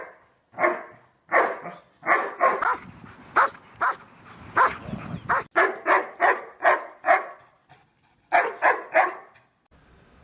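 Doberman barking repeatedly, short sharp barks in quick runs with brief pauses, stopping about nine seconds in.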